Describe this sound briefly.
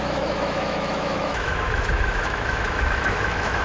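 A white Ford Transit van's engine idling steadily while the van stands at the roadside.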